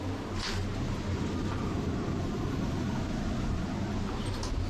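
Steady low rumbling background noise with no clear source, and a brief high squeak about half a second in.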